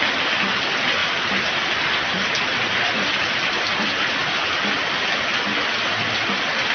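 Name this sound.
rain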